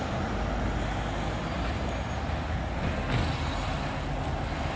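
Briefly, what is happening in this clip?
Iveco side-loader garbage truck's diesel engine running as it approaches slowly, over steady road noise.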